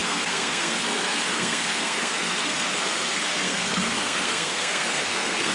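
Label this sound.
hammer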